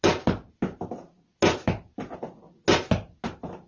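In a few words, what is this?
pepperball launcher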